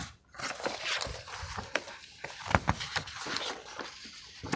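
Paper sheets on a clipboard rustling as pages are flipped over and laid back down, with small clicks and taps throughout.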